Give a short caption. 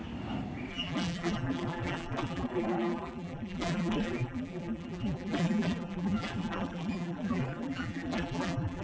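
Serbia Cargo 661-series (EMD G16) diesel-electric locomotive running past close by.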